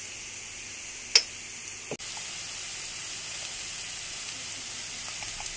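Grated onion sizzling faintly in hot oil in a frying pan. A sharp click about one and a half seconds in, and a softer knock just after two seconds.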